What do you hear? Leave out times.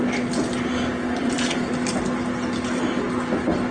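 A spoon scooping a thick, wet chicken-and-noodle casserole mixture out of a mixing bowl and pressing it into a casserole dish: soft squishes and scrapes with a few sharp taps of the spoon on the dishes. A steady low hum runs underneath.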